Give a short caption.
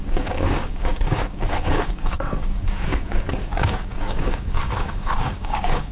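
Soft, frosty 'snowflake' ice being bitten and chewed, a dense run of crisp crunches and crackles.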